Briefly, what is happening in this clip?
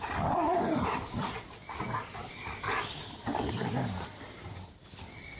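A Bernese mountain dog and a Briard play-fighting, with a string of short growls and grumbles as they wrestle mouth to mouth.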